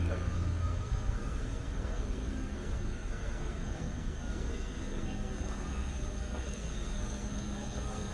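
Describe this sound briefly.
City street ambience.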